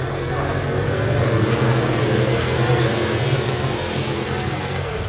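Open-wheel modified dirt-track race cars' engines running at racing speed, swelling louder as a car passes close about two to three seconds in, then easing.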